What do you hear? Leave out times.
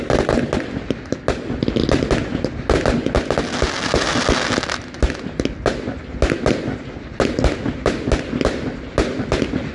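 Aerial fireworks being fired in quick succession: a continuous string of sharp launch reports and shell bursts.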